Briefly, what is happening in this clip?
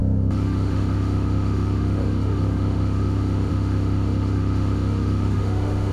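Engine-driven generator powering the THAAD missile launcher system, running at a steady speed: a low, even engine drone.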